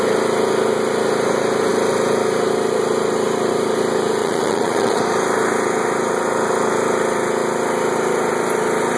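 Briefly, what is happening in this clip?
Craftsman LT1500 lawn tractor's engine running steadily as the tractor drives along, its mower blades not yet engaged.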